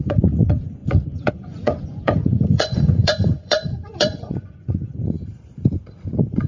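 A steel pipe knocking repeatedly against a cast-iron truck brake drum, about two strikes a second, each with a brief metallic ring, as blackened lumps left from casting are broken loose and knocked out of the drum.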